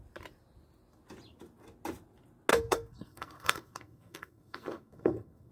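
Two cats eating wet food from a stainless steel bowl: a series of irregular clicks and knocks against the metal, the loudest about three seconds in with a brief ring.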